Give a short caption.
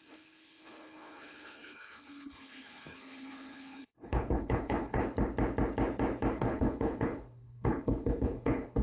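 A rotary tool with a small cutting disc whines as it cuts sheet metal.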